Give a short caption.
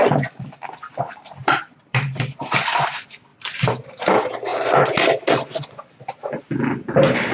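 Clear plastic shrink wrap crinkling and tearing as a sealed box of hockey cards is unwrapped.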